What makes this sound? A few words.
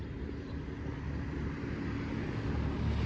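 vehicle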